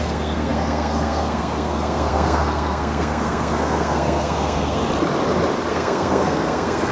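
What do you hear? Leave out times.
Steady rush of a shallow, fast-flowing river running over riffles, close to the microphone.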